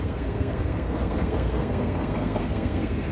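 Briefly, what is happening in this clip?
Empty open-top coal gondolas of a freight train rolling past, their steel wheels rumbling and clattering on the rails in a steady, continuous sound.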